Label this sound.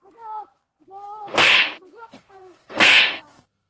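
impact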